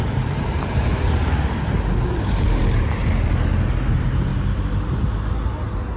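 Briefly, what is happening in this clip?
Ganz CSMG2 articulated tram approaching slowly along the platform, with a steady low rumble from its wheels on the rails and its running gear.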